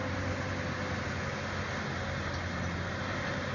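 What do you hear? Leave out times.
Caterpillar 320D hydraulic excavator's diesel engine running steadily while the machine digs and pushes soil.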